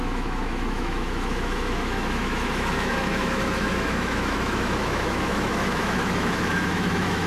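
Dynapac CC522 tandem-drum asphalt roller's diesel engine running steadily with a deep low rumble as the roller compacts fresh asphalt.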